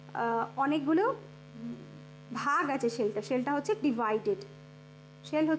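A steady low electrical hum under a woman's voice talking in short phrases with pauses.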